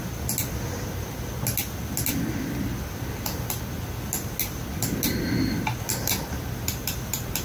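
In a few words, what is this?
computer mouse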